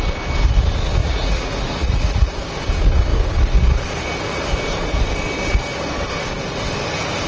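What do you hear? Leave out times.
Jet airliner engines running at takeoff power: a steady high whine over a broad roar.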